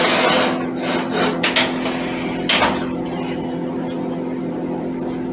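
Oster French door countertop oven being loaded and set: a soft scrape, then a few sharp clicks and a knock in the first three seconds, typical of its doors shutting and the timer being turned. A steady low hum runs underneath.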